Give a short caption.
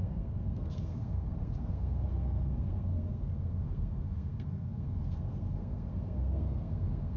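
Car cabin noise: a steady low engine hum while stopped.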